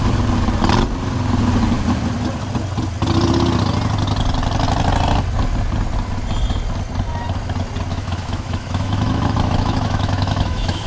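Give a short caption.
Harley-Davidson Iron 883's V-twin engine running steadily as the bike is ridden through town traffic.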